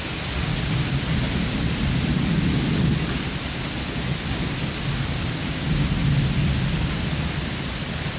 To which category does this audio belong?
Soundscapes > Nature